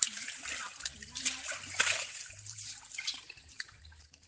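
Shallow ditch water splashing and sloshing as a mesh fishing net is dragged through it and lifted out, with a run of irregular splashes strongest about two seconds in, easing to quieter trickling near the end.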